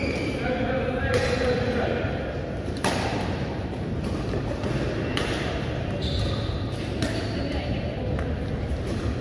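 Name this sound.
badminton racket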